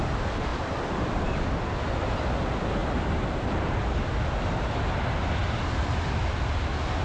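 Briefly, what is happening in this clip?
Sea surf washing onto the beach in a steady wash of noise, with wind rumbling on the microphone.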